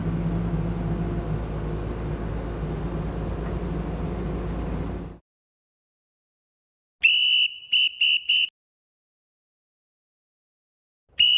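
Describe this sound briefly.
Mobile crane engine running.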